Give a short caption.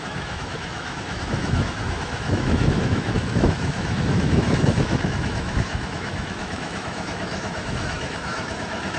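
A small engine running steadily, most likely the engine of the wooden country boat.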